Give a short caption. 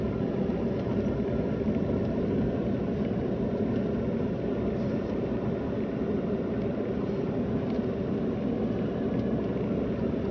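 Steady rumble of a vehicle driven on a dirt road, heard from inside the cab: engine and tyre noise.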